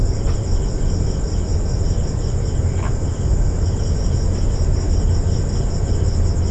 Cox's Bazar, Bangladesh - A house courtyard in the evening near sea beach
This recording was made at the courtyard of a friend's house in Cox's bazar. The house is located quite close to the sea. You hear it's constant roar at the background all the time. There was almost no wind in that evening. You hear the crickets and just one frog making calls.
কক্সবাজার জেলা, চট্টগ্রাম বিভাগ, বাংলাদেশ